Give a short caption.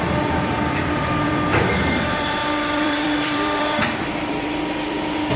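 C/Z purlin roll-forming machine running on test.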